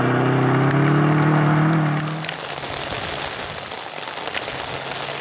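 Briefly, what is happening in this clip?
Rally car engines at full throttle, revving up through the gears with quick upshifts as the cars drive the special stage. A steady hiss of heavy rain and spray runs underneath.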